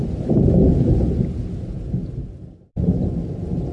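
Thunder rumbling through steady rain, swelling about half a second in and dying away, then cut off abruptly just before three seconds and starting again.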